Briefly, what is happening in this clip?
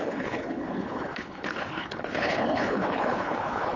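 Skateboard being ridden on concrete: the steady rolling noise of the wheels, broken by many sharp pops, clacks and slaps of the board as tricks are popped and landed.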